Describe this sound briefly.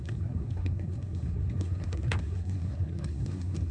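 A small boat engine running with a steady low hum.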